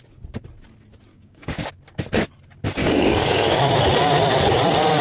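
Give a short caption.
Petrol chainsaw being pull-started.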